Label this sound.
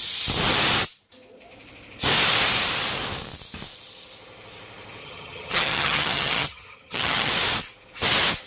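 compressed air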